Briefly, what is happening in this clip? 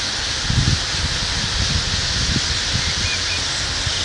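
Steady outdoor evening ambience: an even high hiss with a few faint bird calls and occasional low thumps.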